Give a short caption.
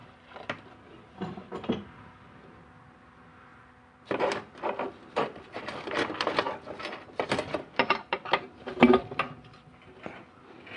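Metal tools and parts clinking, scraping and knocking inside a GM 4L60E automatic transmission's aluminium case during hand disassembly, in irregular bursts of sharp clicks.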